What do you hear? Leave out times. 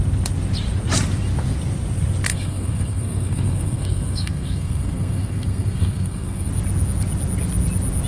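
Outdoor rural ambience: birds chirping now and then.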